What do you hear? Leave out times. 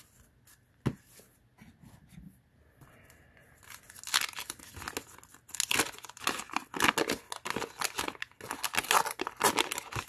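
A wax-paper wrapper of a 1990 Fleer basketball card pack being torn open and crumpled.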